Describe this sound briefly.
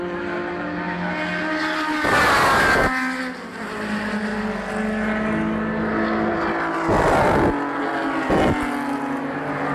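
Historic race cars' engines running on the circuit, rising and falling in pitch as they rev through the gears and pass by. Several short, very loud rushes of noise cut in over them.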